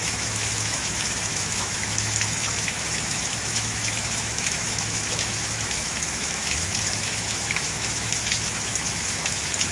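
Steady rain falling, an even hiss with many individual drops ticking close by.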